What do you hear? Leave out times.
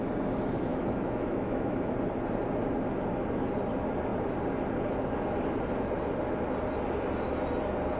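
Diesel engines of two DR class 120 (Soviet M62) locomotives, 14D40 two-stroke V12s, running steadily under load as they haul a freight train up a grade.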